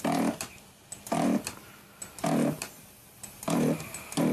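Stepper motor turning a homemade robot's head in short, jerky moves: five brief pitched buzzes, each about a third of a second, roughly once a second, with a few sharp clicks between them.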